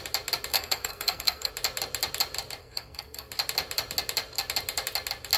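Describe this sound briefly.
Pet rat lapping at the metal spout of a water bottle, making a fast, even run of small clicks that stops briefly now and then.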